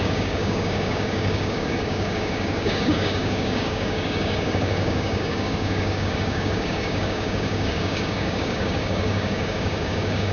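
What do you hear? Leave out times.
Steady low drone of a KiHa 005 diesel railcar's DMH17C straight-eight diesel engine, heard inside the car.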